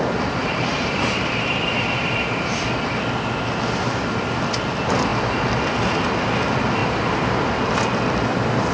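Steady running noise heard inside a Shinkansen passenger car at speed: an even rumble with a faint high whine and a few light ticks. It comes in just after a brief silence at the start.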